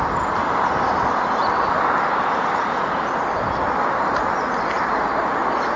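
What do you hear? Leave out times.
Chiltern Railways diesel multiple unit running away along curved track, its engine and rail noise a steady hum. Birds chirp faintly now and then.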